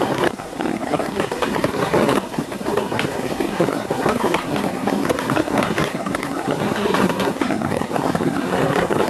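Wind buffeting the microphone at the open window of a moving train, over the train's running noise.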